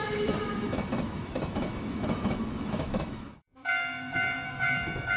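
A train passing, a rumbling clatter that cuts off about three and a half seconds in. Then a Japanese railroad crossing's warning bell starts ringing, one ding about twice a second.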